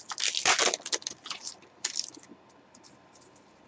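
A stack of trading cards being flicked and shuffled through in the hands: a run of crisp clicks and rustles, the loudest snap about two-thirds of a second in, stopping about two and a half seconds in.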